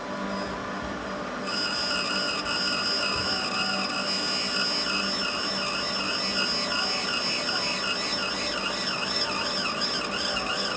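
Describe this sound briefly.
Valve refacing machine grinding the face of a Toyota 4A engine valve: the chucked valve spins against the grinding wheel with a steady grinding whir and a high tone that wavers up and down.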